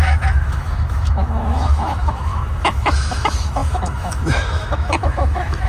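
Backyard hens clucking, with a few sharp knocks about halfway through and a steady low rumble underneath.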